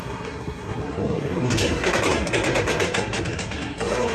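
Seven Dwarfs Mine Train roller coaster train rumbling along its track and climbing the lift hill. A run of rapid even clicks, about six a second, starts a little under two seconds in and stops abruptly near the end.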